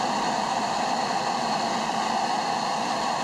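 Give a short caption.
Dassault Mirage 2000D's SNECMA M53 turbofan running on the ground during pre-takeoff checks.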